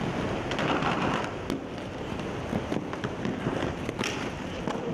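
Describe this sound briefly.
Skateboard wheels rolling over stone paving with a steady rough rumble, broken by many sharp clacks and a few louder cracks of the board hitting the ground.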